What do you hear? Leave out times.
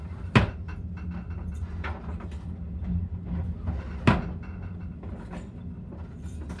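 Passenger train carriage rolling slowly out of a station: a steady low rumble with scattered clicks and several loud, sharp clanks from the running gear and couplings.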